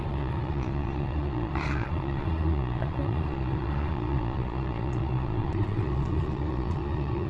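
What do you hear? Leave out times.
A steady low hum of background room noise.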